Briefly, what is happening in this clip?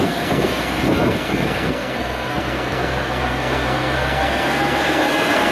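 Orange diesel railcar pulling away from the platform close by: engine running and wheels rolling.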